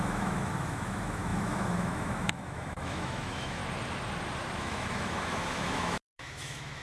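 Steady low rumbling background noise, traffic-like, with one sharp click about two seconds in. It breaks off for a moment about five and a half seconds in and comes back quieter.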